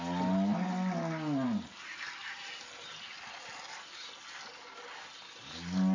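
A cow moos twice: a long low moo that rises and falls in pitch for about two seconds, then a shorter one about five and a half seconds in.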